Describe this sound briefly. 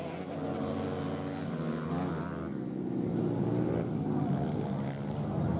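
Several racing motorcycle engines running hard at once on a dirt grasstrack, their pitches rising and falling.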